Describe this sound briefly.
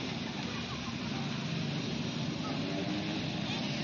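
Busy outdoor park ambience: a steady mix of distant voices and chatter, children among them, over continuous road traffic.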